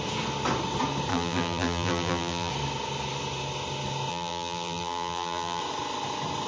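Workshop machinery running with a steady high whine and a low hum, with several sharp knocks between about a half and two and a half seconds in.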